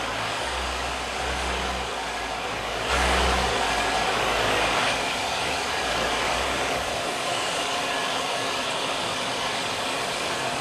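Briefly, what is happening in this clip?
M1A2 Abrams tank's gas turbine engine running as the tank drives down the loading ramps of a C-17 cargo hold.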